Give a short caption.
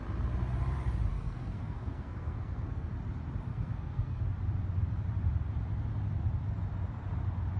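City street traffic.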